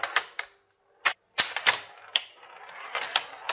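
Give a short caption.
A metal ball rolling over the playfield of a wooden toy pinball machine, with a scatter of sharp wooden clacks and knocks as it hits the rails, obstacles and flippers. Stretches of rolling rumble come and go between the clacks.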